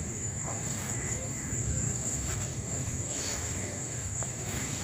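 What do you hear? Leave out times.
Insects keeping up one steady, high-pitched drone, over a low, even outdoor background hum.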